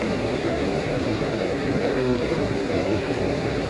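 Steady rushing of a fast river, a constant full noise with no breaks.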